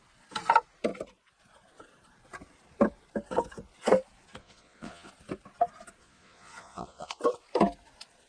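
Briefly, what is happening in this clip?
Round wooden poles knocking and clattering against each other as they are laid side by side across a log bench frame.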